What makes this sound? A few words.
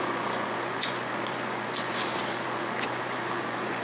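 eating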